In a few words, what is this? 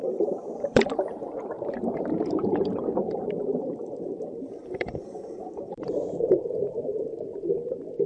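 scuba bubbles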